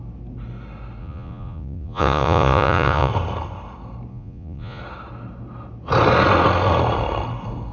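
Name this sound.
breathing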